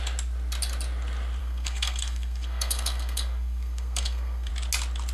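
Typing on a computer keyboard: irregular keystroke clicks, with one sharper click about five seconds in, over a steady low electrical hum.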